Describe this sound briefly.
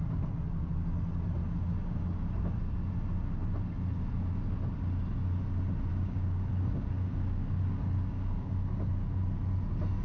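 Diesel railcar running, heard from the driver's cab.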